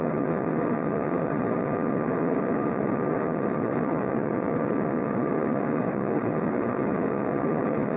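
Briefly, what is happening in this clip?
Steady cabin noise inside an Airbus A320 climbing out after departure: the roar of the jet engines and the rush of air heard through the fuselage, with a thin steady whine over it.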